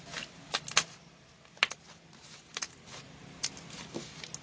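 Thick orange slime being squeezed and kneaded by hand, making a dozen or so sharp clicks and pops at irregular intervals, the loudest about a second and just under two seconds in.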